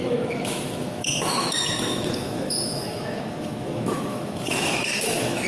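Badminton rally: players' court shoes squeaking on the floor and the sharp smacks of rackets hitting the shuttlecock, the loudest hit just under a second in.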